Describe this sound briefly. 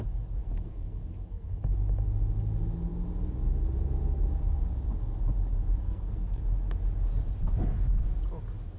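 Inside a moving car on a wet road: steady low engine and road rumble.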